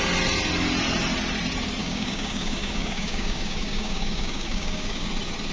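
Car engine running with road noise, heard from inside the cabin as the car pulls through a left turn.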